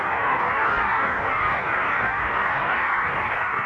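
Studio audience applauding steadily, heard on an old broadcast recording.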